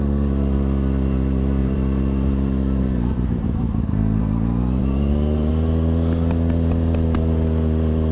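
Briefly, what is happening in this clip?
Kawasaki ZX-6R inline-four engine running under way.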